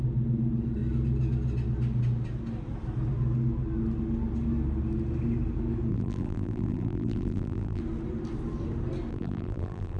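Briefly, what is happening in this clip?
Street sound: a steady low engine drone from vehicles, swelling and easing, with people's voices.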